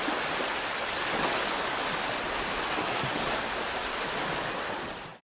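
Ocean surf rushing in a steady wash, which cuts off suddenly near the end.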